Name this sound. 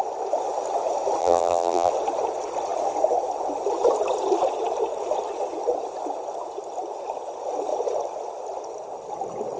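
water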